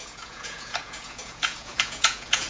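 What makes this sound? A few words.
clock gear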